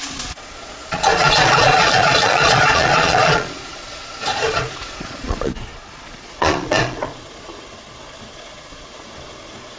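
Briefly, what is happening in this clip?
Diced onion and bell pepper sizzling as they hit hot olive oil in a stainless steel pan.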